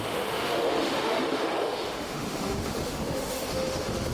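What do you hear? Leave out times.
Rhaetian Railway electric train passing close on a curve. The wheels click over the track and the flanges squeal high against the curving rail.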